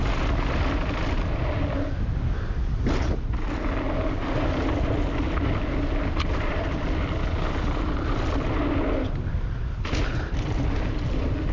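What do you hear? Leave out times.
Evil Insurgent mountain bike descending a dirt trail at speed: wind rumble on the rider-mounted camera and tyre noise.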